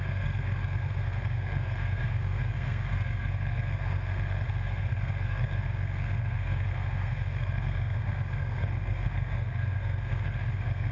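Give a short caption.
Motorcycle cruising at a steady speed on the open road: a loud, even low drone of engine and road noise that holds without any change in pitch or level.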